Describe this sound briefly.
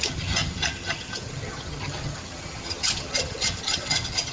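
Knife blade scraping scales off small red fish on a wooden cutting board.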